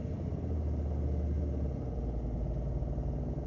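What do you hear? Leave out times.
MAN Lion's City LE (A78) city bus with a ZF Ecolife automatic gearbox, heard from on board under way.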